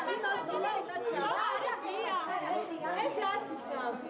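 Crowd chatter: several journalists and uniformed guards talking over one another at once, in a large room.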